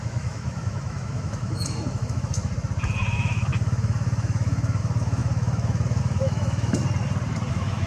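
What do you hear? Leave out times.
A steady low engine drone, like passing motor traffic, with people's voices in the background.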